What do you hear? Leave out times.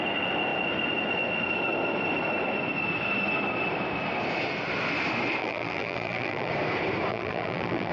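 The four Soloviev D-30KP turbofans of an Ilyushin Il-76TD running at takeoff power during the takeoff roll and lift-off.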